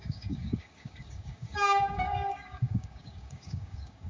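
Horn of a distant CFR EA-class electric locomotive (EA 613) on an approaching train, sounding one blast of just under a second about two seconds in. Low rumbling buffets run underneath.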